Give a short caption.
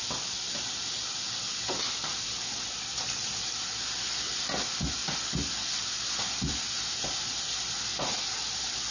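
Flour dumplings deep-frying in hot oil in a saucepan.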